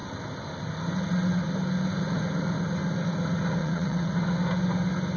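Engine of an off-road rock-crawling truck heard from a distance, running steadily as it creeps down a steep rocky slope; its note rises about half a second in and falls back shortly before the end.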